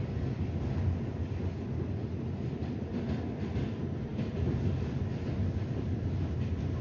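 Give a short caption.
Moving New York City subway car heard from inside: a steady low rumble of the wheels running on the rails, with no pauses or stops.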